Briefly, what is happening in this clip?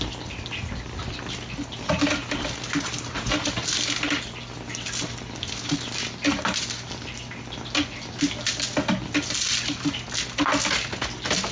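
Kittens scrambling and pouncing on a carpeted cat tree: scattered scratches, taps and soft thumps of paws and claws, over a steady low hum.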